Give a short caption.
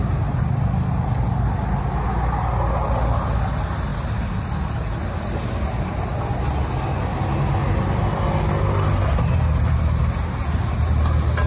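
Eggs frying in hot oil in a large shallow pan, sizzling steadily, with metal spatulas scraping and clicking against the pan.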